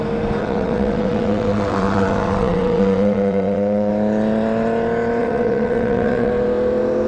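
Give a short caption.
Motorcycle engine running under way, its pitch climbing slowly and steadily as it accelerates gently, with wind rush over the rider.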